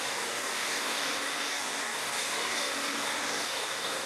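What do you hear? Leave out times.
Shark Powered Lift-Away upright vacuum cleaner running steadily while pushed over carpet. The owner says its motor is bad.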